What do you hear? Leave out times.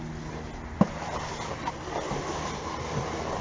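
Wooden paddle and pole worked from a flat-bottomed boat.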